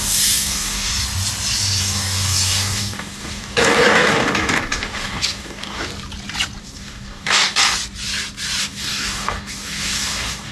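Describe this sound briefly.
A hand-pump foam sprayer hisses as foam is sprayed over the car's body.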